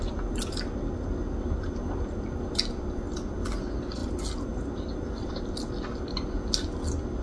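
A person chewing food with the mouth close to the microphone: faint, with scattered soft wet mouth clicks and a couple of sharper ones about three and seven seconds in.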